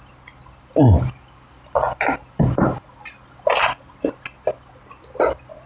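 Close-up eating sounds of a person biting and chewing sauce-coated fried chicken: irregular wet smacks and squelches of lips, teeth and sauce. About half a second in there is a brief loud sound that slides down in pitch.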